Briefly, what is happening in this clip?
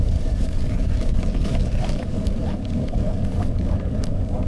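Wind buffeting the microphone on a moving bicycle, a steady uneven rumble, with the bike's tyres rolling over wet pavement and a few small clicks and knocks.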